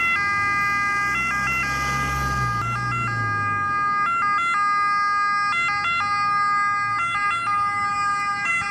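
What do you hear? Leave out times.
Ambulance siren sounding on a Fiat Ducato ambulance driving on an emergency call, a loud repeating pattern of steady tones without a rising or falling wail.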